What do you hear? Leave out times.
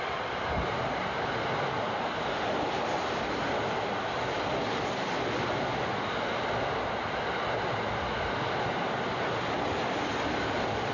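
Sunrise Seto/Izumo sleeper express, a 285-series electric train, passing through the station at speed close by without stopping.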